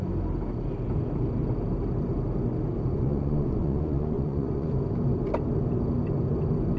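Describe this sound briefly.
Car engine and road noise heard inside the cabin as the car pulls away from a stop.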